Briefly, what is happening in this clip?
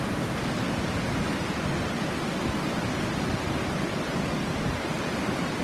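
Mekong River white water pouring over a rock ledge and through rapids: a steady, unbroken rush of falling water.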